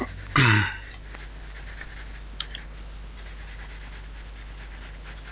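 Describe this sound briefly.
Graphite pencil shading on drawing paper, faint scratchy strokes.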